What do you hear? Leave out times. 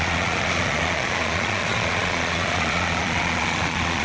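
Metal parts clinking on an engine's flywheel hub as a part is fitted by hand.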